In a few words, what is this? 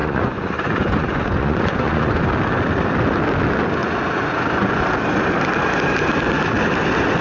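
go-kart engine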